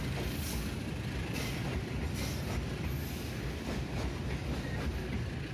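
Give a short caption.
Diesel locomotive hauling a freight train of tarp-covered wagons past the platform.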